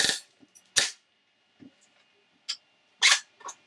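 3D-printed FGC-6FA open-bolt gas blowback airsoft gun firing: sharp shots at uneven intervals, about five in all, some with a short rattle of the bolt cycling. It is set up with a stiff main spring and an extra small spring behind the bolt for more power.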